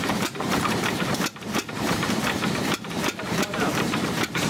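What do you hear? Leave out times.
Late-1920s Buda railcar (speeder) engine, an air-cooled two-cylinder, hand-started by spinning its flywheel and running at a very low idle with an uneven chug.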